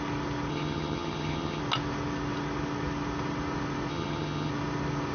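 Steady machine-like hum with a few held tones, and a single sharp metallic click about two seconds in as the clutch center nut is spun onto its shaft by hand.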